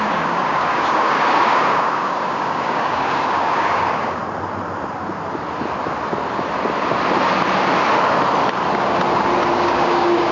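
Road traffic on a busy dual carriageway: a steady rush of vehicles going past that swells and fades every few seconds. Near the end a steady hum sinks slightly in pitch.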